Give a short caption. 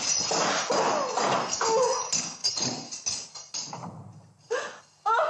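People crying loudly in grief at a deathbed: broken sobbing and gasping.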